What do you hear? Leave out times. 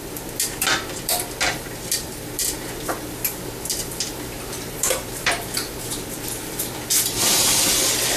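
Filled glass canning jars clinking and knocking against metal as they are set into a pressure canner, a dozen or so irregular clinks and clunks.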